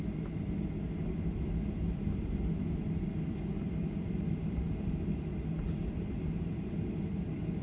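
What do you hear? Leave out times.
Steady low drone of a Boeing 737-900's CFM56-7B jet engines at idle while taxiing, heard inside the passenger cabin, with a constant low hum under it.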